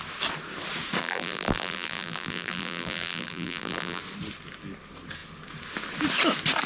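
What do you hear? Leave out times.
Boots stepping and scuffing on snow-dusted ice, with scattered sharp knocks and clicks.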